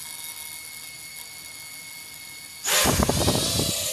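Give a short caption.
FPV quadcopter's MEPS SZ2408 2500KV brushless motors spinning at idle with a steady thin whine.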